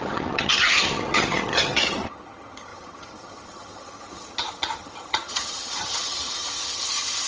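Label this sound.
knife chopping, frying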